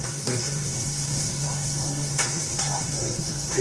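Hibachi grill sizzling steadily over a low steady hum, with a few sharp clicks of utensils on plates.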